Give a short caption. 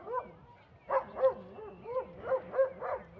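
A dog giving high, wavering whining yelps in several bursts.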